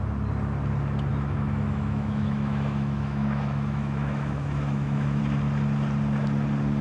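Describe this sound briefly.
Four-stroke 8 hp Honda outboard motor running at a steady cruising speed and pushing a small fishing boat along, its hum holding one pitch.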